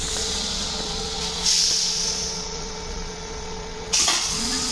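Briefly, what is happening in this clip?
Steady hum and rumble inside a Long Island Rail Road M7 electric railcar's restroom.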